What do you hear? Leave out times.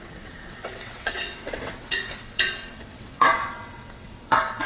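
Blueberries tipped from a stainless-steel colander onto a paper-towel-lined metal sheet pan.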